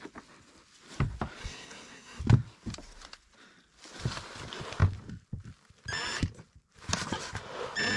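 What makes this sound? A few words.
power drill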